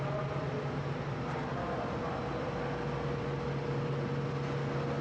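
Steady mechanical hum: a low drone with a higher humming tone over it, holding even throughout.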